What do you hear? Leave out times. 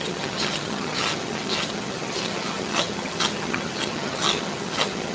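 Carving knife paring thin chips off a small wooden block by hand, rounding off its edges: a run of short, irregular crisp cuts and scrapes over a steady low hum.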